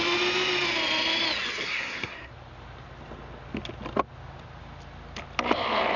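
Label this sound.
electric drill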